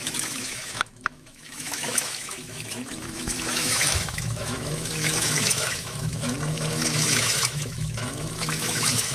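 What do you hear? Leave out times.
2012 LG WaveForce top-load washer agitating a load of towels and socks in water on its Heavy Duty cycle.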